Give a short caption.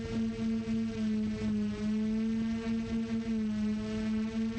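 DJI Flame Wheel F450 quadcopter's motors and propellers giving a steady hum with a string of overtones, heard from the onboard camera.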